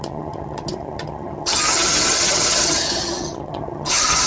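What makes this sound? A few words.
electric screwdriver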